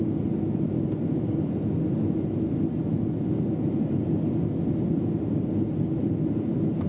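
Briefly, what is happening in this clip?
Steady roar of engines and rushing air heard inside the cabin of a Boeing 777-300 climbing after takeoff, with a steady low hum running under it.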